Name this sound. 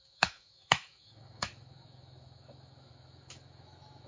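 knocking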